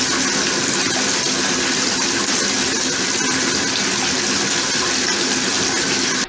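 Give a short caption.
Steady rush of running water.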